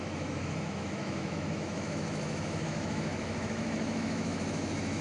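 A steady low mechanical hum with an even background hiss.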